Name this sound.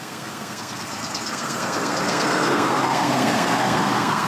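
vehicle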